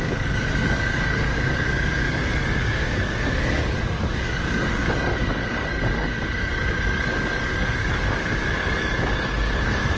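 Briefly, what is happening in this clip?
Honda CRF motorcycle running under way, with wind rushing over the microphone.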